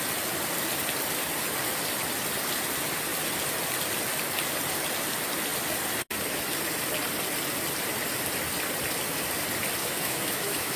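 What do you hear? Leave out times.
Heavy tropical rain pouring steadily, an even hiss of downpour. It is broken by three brief sudden dropouts.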